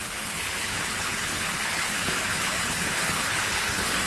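Waterfall streaming down a rock face and splashing onto rocks: a steady rushing hiss that grows slowly louder.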